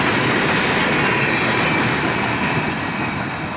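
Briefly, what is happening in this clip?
Coal train's gondola cars rolling past, steel wheels running on the rails.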